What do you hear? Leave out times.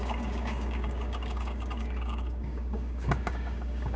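Water rushing through the reverse osmosis system's tubing and into its storage tank as the supply is turned back on and the system pressurizes.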